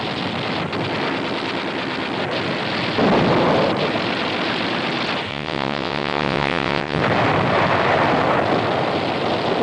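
Shellfire on an old newsreel soundtrack: a continuous rumble of explosions, with two heavier blasts swelling up about three and seven seconds in.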